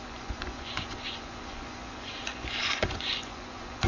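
Computer keyboard keys tapped a few times, as sparse single clicks, with one much louder keystroke near the end.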